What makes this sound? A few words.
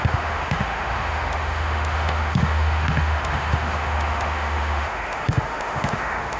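football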